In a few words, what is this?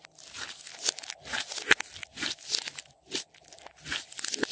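slime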